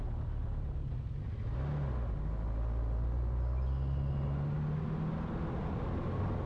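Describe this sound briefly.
Motor vehicle driving, heard from on board: the engine runs with its pitch rising and falling several times as the load and revs change, over a steady rumble of road and tyre noise.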